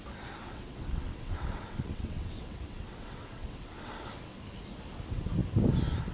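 Low rumble of wind on the camera's microphone, stronger for a couple of seconds near the end.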